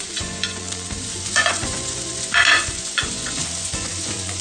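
Chopped bell peppers being scraped off a plate into a frying pan and stirred with a plastic spatula while the vegetables sizzle in a little oil, with small scrapes throughout and two louder scrapes about one and a half and two and a half seconds in.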